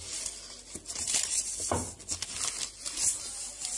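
Baking paper crinkling and rustling as it is handled under a rolled-out sheet of shortcrust dough, with a sharp knock about two seconds in as the wooden rolling pin is set down on the counter.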